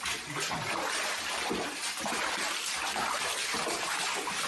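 Boots sloshing and splashing through shallow water on a flooded mine floor, an irregular run of wet steps.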